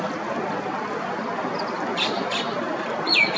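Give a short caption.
Steady wash of water and small waves on a tidal beach, with short, scattered bird chirps.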